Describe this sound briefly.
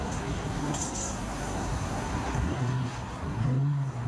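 Road traffic on the street: cars passing close by, their engine hum and tyre noise swelling and fading one after another.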